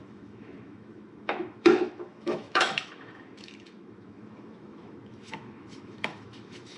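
Hose clamp pliers knocking and clattering against the aluminium intake manifold several times, about one and a half to two and a half seconds in, as they are picked up. Then a run of lighter clicks as the pliers work a hose clamp.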